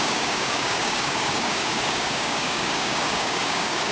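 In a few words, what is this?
flood water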